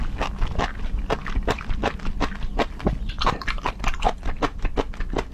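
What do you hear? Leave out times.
Close-miked wet chewing of raw scallop sashimi: soft, slippery bites and many quick mouth clicks and smacks.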